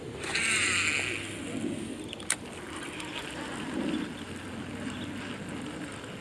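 Baitcasting reel during a cast: a whirring hiss of line paying off the free-spinning spool for about a second, then a single sharp click a little under two and a half seconds in as the reel is engaged for the retrieve.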